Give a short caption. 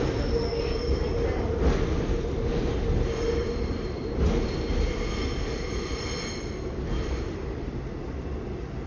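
Seoul Subway Line 1 electric train taking a tight 250 m radius curve, heard from inside the car: the steel wheels squeal against the rails in several shrill tones over a loud running rumble.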